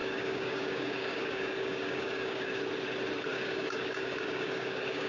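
A steady machine hum with one even tone, and a couple of faint clicks about four seconds in.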